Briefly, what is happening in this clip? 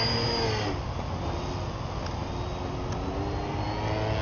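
Electric motor and propeller of an E-flite Mini Funtana X radio-control plane whining in flight.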